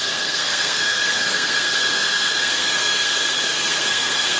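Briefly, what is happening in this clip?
F-16 fighter's turbofan engine idling on the ground: a steady high whine over an even rushing hiss, unchanged throughout.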